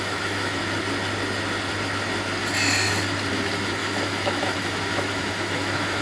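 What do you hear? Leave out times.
Jones and Shipman 540 surface grinder running under flood coolant, its wheel grinding a milling-vice jaw while the table is traversed by hand: a steady motor hum under a grinding and coolant hiss.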